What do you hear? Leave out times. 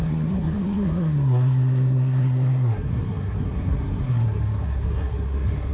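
Catless, straight-piped exhaust of a 2015 Ford Taurus Limited under hard acceleration: the engine note climbs.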